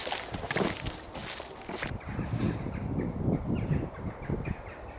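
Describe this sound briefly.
Footsteps crunching through dry leaf litter and twigs, with clothing rustling against a body-worn camera.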